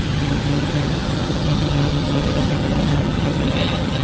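Marsh buggy excavator's diesel engine running steadily under load, heard from inside the cab, with a faint steady whine over the low rumble.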